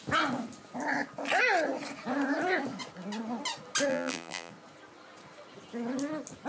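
Puppies play-fighting, giving a string of short high-pitched yaps, whines and growls, with a brief lull a little past the middle.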